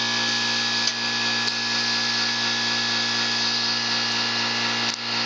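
Electric air compressor running steadily with a loud, even motor drone, with a few sharp clicks over it; the sound cuts off abruptly near the end.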